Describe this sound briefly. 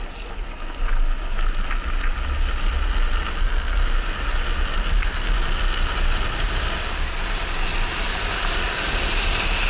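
Wind buffeting the microphone of a rider going fast on a speed trike, over the steady hiss of the trike's wheels rolling on asphalt.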